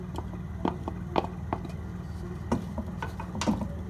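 Wooden spatula stirring freshly added chopped onions in hot oil in a nonstick frying pan, giving irregular light knocks and scrapes against the pan about two or three times a second.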